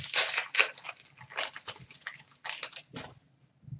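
A foil trading-card pack wrapper crinkling and crackling in the hands as it is torn open, in a run of irregular bursts that stops about three seconds in.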